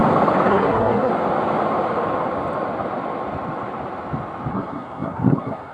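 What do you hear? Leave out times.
Tobu 10030 series electric commuter train running past at speed.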